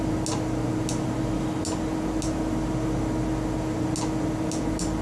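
Stylus tip tapping and clicking on a pen tablet as a line of handwriting is drawn: about nine short, sharp clicks at irregular spacing, coming faster near the end, over a steady low hum.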